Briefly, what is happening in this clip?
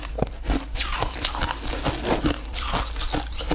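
Shaved ice crunching and crackling as it is bitten and chewed, picked up close on a clip-on microphone: a dense, unbroken run of small cracks.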